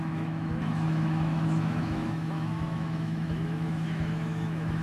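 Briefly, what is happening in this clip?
Combine harvester running steadily in a field, a constant low engine drone.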